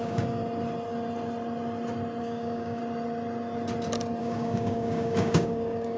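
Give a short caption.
Steady electrical hum of a mains-powered appliance running, made of several level tones, with a few light clicks and rustles of handling.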